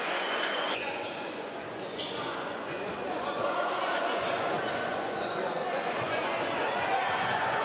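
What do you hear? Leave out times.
Spectators' voices and shouting echoing around an indoor sports hall, with the thuds of a futsal ball being kicked and bouncing on the court.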